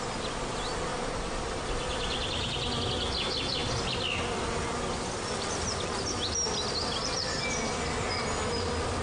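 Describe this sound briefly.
Summer countryside ambience, faint: insects buzzing in a steady low hum.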